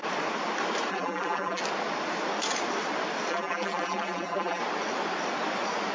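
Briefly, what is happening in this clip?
Steady rushing background noise.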